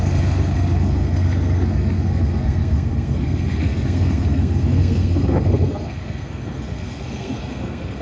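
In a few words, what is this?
train horn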